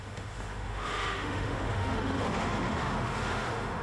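A man breathing hard and straining as he pulls himself up on an overhead bar, over a low steady rumble.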